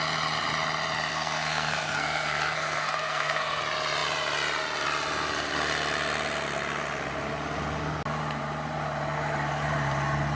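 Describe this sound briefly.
Kubota M6040SU tractor's diesel engine running steadily under working load in wet mud.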